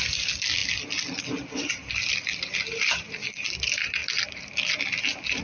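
Hands handling plastic makeup packaging and small containers: a run of light clicks, crinkles and rattles, with bangles clinking on the wrists.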